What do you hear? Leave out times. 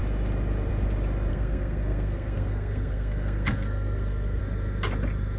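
Heavy wrecker tow truck's diesel engine running steadily while its line pulls on a wrecked delivery truck. A handful of sharp clicks or knocks come at irregular moments.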